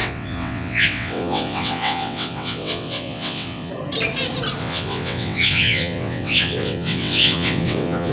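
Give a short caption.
Caged zebra finches calling.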